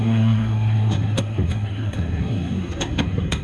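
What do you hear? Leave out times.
Socket ratchet tightening the nut of a steering drag link.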